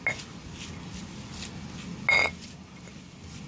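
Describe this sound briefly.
Spatula knocking and scraping against a wok while stir-frying lamtoro seeds.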